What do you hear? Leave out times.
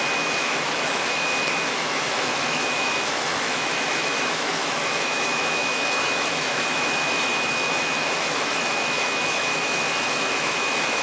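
Steady machine noise: a constant rushing hiss with a thin, high, unchanging whine over it.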